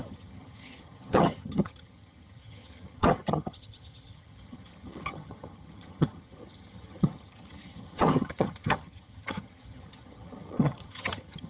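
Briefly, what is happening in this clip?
Sharp knocks and cracks of firewood rounds being struck and split with an axe, irregular and spaced out.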